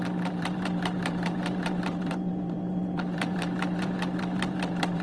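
Electric sewing machine stitching slowly through fabric and bias tape: the needle mechanism clicks about five times a second over a steady motor hum, and the clicking breaks off briefly about two seconds in.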